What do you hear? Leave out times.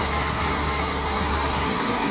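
A large engine idling steadily, its note changing a couple of times.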